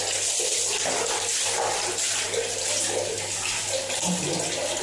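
Bath water running and splashing during a soapy hand-scrub bath, with a few louder splashes in the first two seconds.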